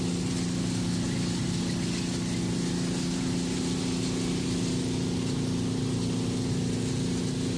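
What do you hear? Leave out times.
Hydraulic clam dredge machinery running steadily: an even machine hum with several steady tones under a constant hiss, while the mesh conveyor carries clams and shell up from the bottom.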